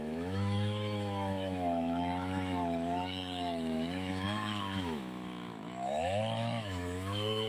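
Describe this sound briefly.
Chainsaw cutting into a large rain tree (trembesi) trunk.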